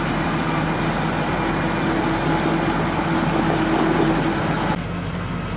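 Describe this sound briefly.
Tractor diesel engine running steadily under load as it tows a heavy slurry tanker along a low-loader trailer.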